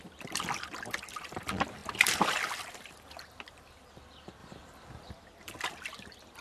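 Water splashing and sloshing in a small inflatable paddling pool as a baby plays in it, in scattered splashes, the loudest about two seconds in.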